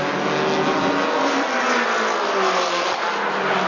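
Several mini stock race cars' small four-cylinder engines running on the oval at once, their pitches sliding up and down as the cars pass.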